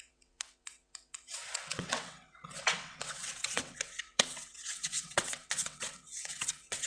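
Tarot cards being shuffled by hand. There are a few separate clicks about half a second to one and a half seconds in, then a dense, rapid crackle of cards sliding and snapping against each other.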